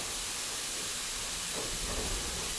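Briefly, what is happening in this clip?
A steady, even hiss.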